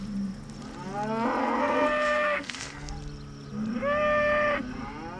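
Spanish fighting bulls bellowing: two long bellows that each rise in pitch and then hold, and a third that begins near the end.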